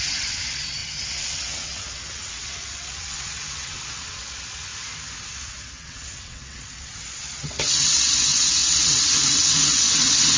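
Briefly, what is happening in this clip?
Micro Ace N-gauge model train (JR Kyushu 783 series) running on sectional track.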